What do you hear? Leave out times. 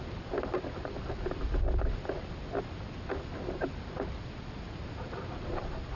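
Irregular crackling, scratching and tapping from inside the balloon payload, picked up by its onboard camera's microphone as the housing shifts and rubs.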